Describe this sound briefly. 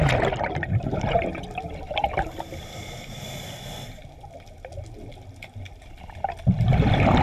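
A scuba diver breathing through a regulator close to the camera.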